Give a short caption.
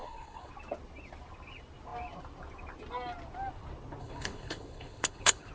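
Chickens clucking, a few short calls here and there.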